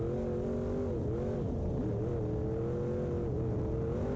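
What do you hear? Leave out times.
In-car sound of a dirt-track modified race car's engine running on track, its pitch rising and falling.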